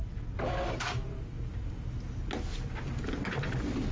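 Brother Luminaire 2 Innov-is XP2 embroidery machine: a short beep, then a brief mechanical whirr and a few clicks, over a low steady hum.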